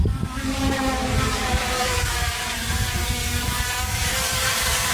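Quadcopter drone's propellers buzzing in flight, a whine of several pitches that drifts a little and slowly grows louder. A few low thumps come near the start.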